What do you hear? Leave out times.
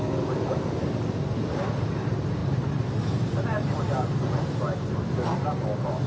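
V8 dirt-track sedan engines running at low revs in a steady rumble, with a few short rises in revs. Voices are heard faintly over them.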